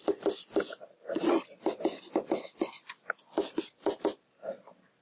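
Stylus writing by hand on a tablet screen: a string of short, irregular ticks and scrapes as the strokes are drawn.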